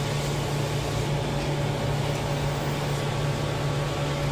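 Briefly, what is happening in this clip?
Toyota forklift engine running steadily as the forklift drives with a load: a constant low hum with a hiss over it.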